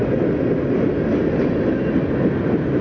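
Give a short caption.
Freight train cars rolling past at speed: a steady, loud rumble with wheels clattering over the rails.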